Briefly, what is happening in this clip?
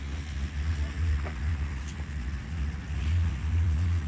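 Wind buffeting the microphone: a low, uneven rumble that swells and eases, over a faint hiss of open water.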